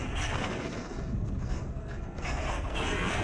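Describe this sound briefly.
Kyosho USA-1 Nitro monster truck's small two-stroke glow engine running and revving as the truck drives over sand.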